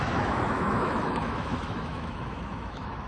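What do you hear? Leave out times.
Road traffic passing: cars and a pickup truck going by one after another, tyre and engine noise swelling and fading.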